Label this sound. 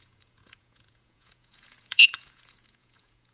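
controller buzzer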